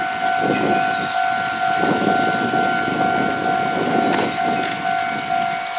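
Railway level-crossing alarm ringing: a steady ringing tone that pulses in an even beat, about one and a half strikes a second, as a diesel railcar approaches on the line.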